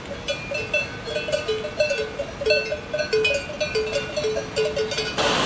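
Cowbells on grazing cattle clanking and ringing irregularly, a couple of strikes a second, several bells overlapping. About five seconds in they give way to the steady rush of a mountain stream tumbling over rocks.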